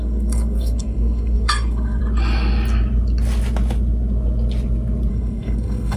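A person chewing a soft mouthful of baked potato, with faint wet mouth sounds and a single sharp click about one and a half seconds in.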